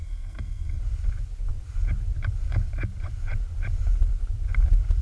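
Low, steady wind-and-motion rumble on a pole-mounted camera carried while skiing through powder, with irregular sharp clicks and ticks that come thickest in the middle.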